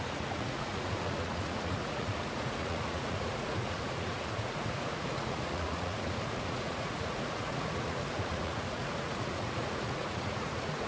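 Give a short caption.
Mountain creek rushing and splashing over rocks and small cascades.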